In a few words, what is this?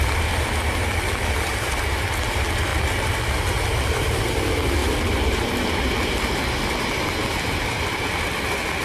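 jet airliner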